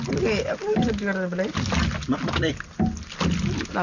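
People talking, their words not clearly made out, over a low steady hum.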